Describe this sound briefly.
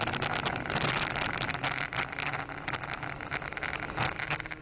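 Electric motor and propeller of a Flyzone Cessna 182 RC model plane, heard from an onboard camera.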